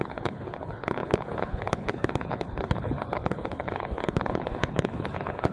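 Aerial firework shells bursting in a rapid barrage: many sharp bangs a second at irregular spacing over a continuous low rumble.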